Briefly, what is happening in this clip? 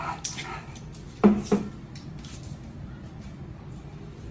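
English bulldog puppy sniffing and snuffling in short repeated bursts as it noses around.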